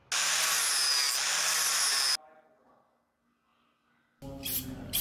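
Handheld power grinder grinding down part of a steel brake pedal to clear an interference, a steady high hiss with a thin whine that starts abruptly and cuts off after about two seconds. Near the end, a few faint knocks.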